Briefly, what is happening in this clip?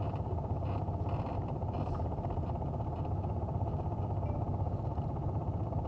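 Car driving at a steady speed, heard from inside the cabin: a low, even mix of engine and tyre noise.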